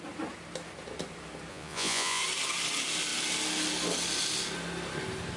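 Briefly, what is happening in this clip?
A small motor running, its pitch shifting, over a hiss that comes and goes, with a few light clicks of screws and metal parts being handled.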